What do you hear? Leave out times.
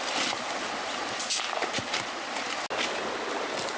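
A steel shovel chopping and scraping into stony soil and gravel in irregular strikes, over the steady rush of a shallow river running over rocks.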